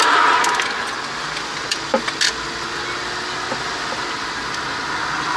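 Engine and road noise inside the cabin of a Lakunn kei camper driving along a road. A few sharp clicks and a short falling squeak come about two seconds in.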